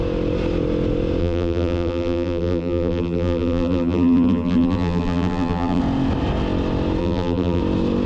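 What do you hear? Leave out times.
A vehicle engine running steadily under a constant low rumble.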